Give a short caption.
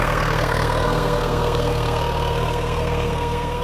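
IMT 565 tractor's diesel engine running steadily during ploughing.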